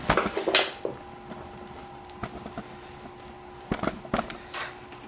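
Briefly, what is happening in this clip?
Handling noises while the camera is set on its tripod: a few sharp knocks and clicks.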